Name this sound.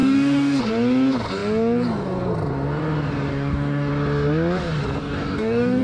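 snowmobile engine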